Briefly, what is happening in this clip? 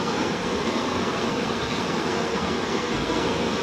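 Cessna 172M's four-cylinder Lycoming O-320 engine and propeller running steadily in flight, with the rush of air over the airframe, heard inside the cabin. The level holds even throughout.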